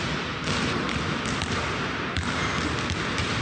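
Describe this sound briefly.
Basketball bouncing on a hardwood gym floor.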